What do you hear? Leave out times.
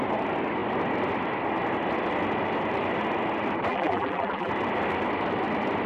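Steam hissing steadily from a boiler room's pipes and valves: a continuous rushing noise with a faint high whistle running through it.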